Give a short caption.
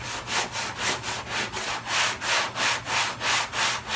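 Car body panel being block-sanded by hand.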